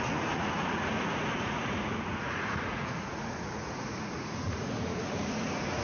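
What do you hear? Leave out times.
Airliner flying overhead.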